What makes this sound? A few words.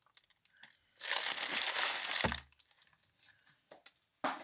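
plastic and paper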